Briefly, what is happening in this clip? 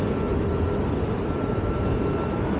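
Steady city street noise: the low rumble of traffic.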